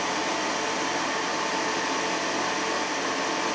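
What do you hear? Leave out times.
Hoover Model 825 upright vacuum cleaner from about 1936 running steadily on carpet, its motor giving a constant high whine over a loud rushing noise.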